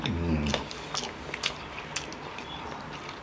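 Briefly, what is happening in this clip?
Close-miked eating of steamed king crab: wet chewing and smacking of the crab meat, with many sharp clicks and crackles as shell and meat are pulled apart by hand.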